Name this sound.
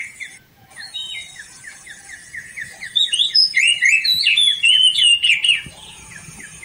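bird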